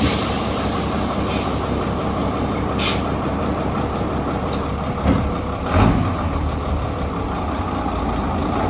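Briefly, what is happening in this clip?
Mitsubishi Fuso truck's freshly rebuilt 6D14 inline-six diesel idling steadily, with a few short air hisses.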